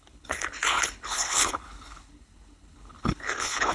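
Pages of a hardcover picture book being turned and handled, paper rustling and scraping in two bouts, the first about half a second in and the second near the end.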